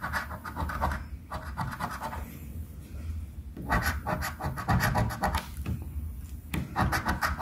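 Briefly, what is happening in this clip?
A coin scraping the scratch-off coating off a lottery ticket, in repeated bursts of quick rubbing strokes with short pauses between them as each spot is uncovered.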